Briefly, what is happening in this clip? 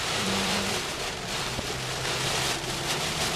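Car driving in rain, heard from inside the cabin: a steady engine hum under a constant hiss of rain and wet road noise.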